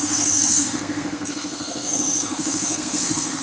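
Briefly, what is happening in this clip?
Gravity-feed air spray gun hissing as it sprays paint, over a steady low hum.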